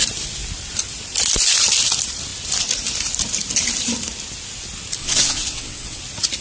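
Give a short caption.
Dry twigs and leaves crackling and rustling in short irregular bursts.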